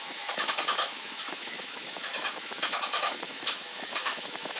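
Pencil scratching on pine wood while tracing along the edge of a cardboard template, in several short scratchy strokes over a steady hiss.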